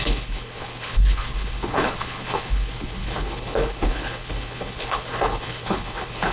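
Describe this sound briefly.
Hard plastic card cases clicking and knocking as they are handled and set down on a table.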